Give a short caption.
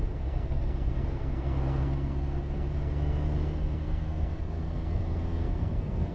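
Yamaha YZF1000R Thunderace's inline-four engine accelerating on the road, its pitch climbing several times and dropping back at each gear change, over a dense steady rumble.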